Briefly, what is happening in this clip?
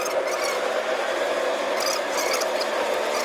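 Blizzard wind howling and whistling around a moving vehicle in a wavering, siren-like tone, with scattered sharp ticks of snow striking the windshield.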